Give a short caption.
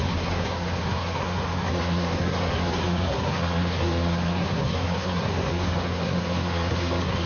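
Kubota DC-105X tracked combine harvester running steadily as it cuts rice: a constant diesel engine hum with the noise of its cutting and threshing machinery.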